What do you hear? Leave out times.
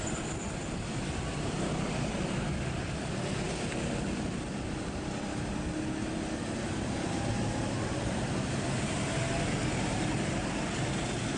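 Road roller's engine running steadily while it compacts the road surface.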